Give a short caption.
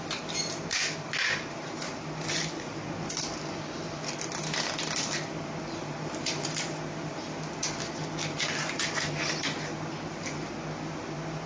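A kitchen knife and fresh bamboo shoots being worked on a plastic cutting board while the shoots are peeled: irregular sharp knocks and taps, with short, brighter scraping and tearing sounds as the sheaths come off, over a steady low hum.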